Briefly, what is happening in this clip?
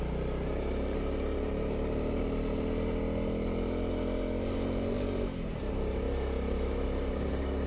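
Honda CRF300 Rally's single-cylinder engine pulling the bike along a dirt road, its note climbing slowly.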